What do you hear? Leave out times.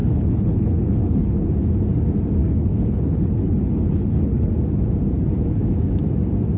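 Airbus A320-232's twin IAE V2500 turbofans at takeoff thrust during the takeoff roll, heard from inside the rear cabin.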